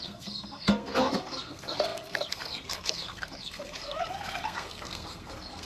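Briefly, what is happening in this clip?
Chickens clucking and calling, with many short high falling peeps throughout. Under them, water sloshes as hands wash raw pork in a metal basin.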